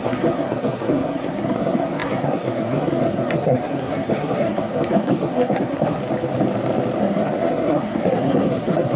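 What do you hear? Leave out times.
Burning sneakers crackling.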